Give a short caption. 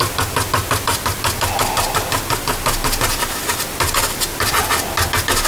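Paintbrush dabbed again and again against heavy watercolour paper, stippling in foliage.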